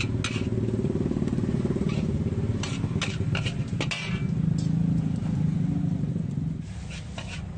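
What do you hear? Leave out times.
Flat rice noodles (kwetiau) being stir-fried in a steel wok: a metal spatula scrapes and clanks against the wok many times over a steady sizzle and the low rumble of the gas burner.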